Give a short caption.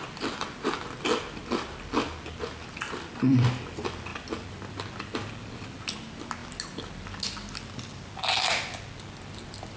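Close-miked mouth sounds of biting into a crispy fried cream cheese rangoon and chewing it: crunches and wet chewing clicks.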